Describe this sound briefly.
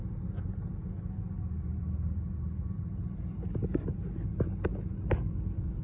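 A low steady rumble.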